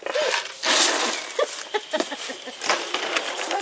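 A pig grunting in short bursts, with a louder rushing noise about a second in and scattered knocks and rustles as a feed bowl is reached for through the gate in a straw-bedded pen.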